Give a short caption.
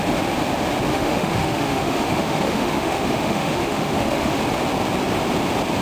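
Loud, steady rushing of a waterfall and white-water river rapids.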